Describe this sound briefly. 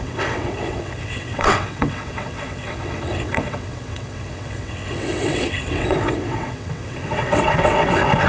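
A hand-cranked Forster Original Case Trimmer turning the outside of a brass case neck: a faint, steady mechanical whir of the cutter and spindle as the handle is turned.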